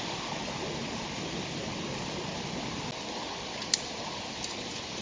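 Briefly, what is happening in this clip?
Steady riverside background hiss of moving water and leaves, slowly fading.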